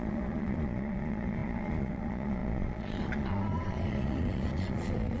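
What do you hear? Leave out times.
In-car sound of a Mazda MX-5 race car's four-cylinder engine running hard on track, with wind and road noise in the open cockpit and steady, loud throughout.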